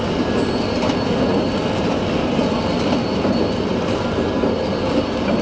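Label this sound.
packaging machine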